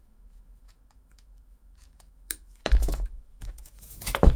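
Armature wire being handled and cut at a worktable: a few faint clicks, then a sharp snip of wire cutters about two seconds in, followed by two louder rustling, scraping handling sounds.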